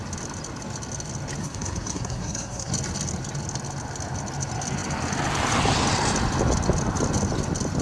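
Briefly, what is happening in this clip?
Passing traffic picked up by a bicycle-mounted camera over a steady low hum of road and wind noise.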